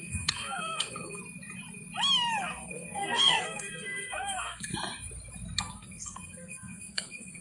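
Newborn kittens, eyes not yet open, mewing: thin high cries that fall in pitch, the two loudest about two and three seconds in, with a few fainter ones around them.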